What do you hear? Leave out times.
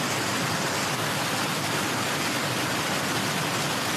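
A waterfall: a steady, even rush of falling water, bright and hissy rather than deep, with little low rumble and no change throughout.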